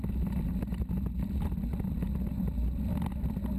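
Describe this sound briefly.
Loud, steady low rumble of wind buffeting a bike-mounted camera microphone and tyres rolling over a rocky dirt trail, with scattered small knocks and rattles.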